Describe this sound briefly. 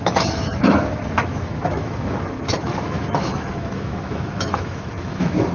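A steel ladle scraping and clinking against a steel pan of chicken in gravy.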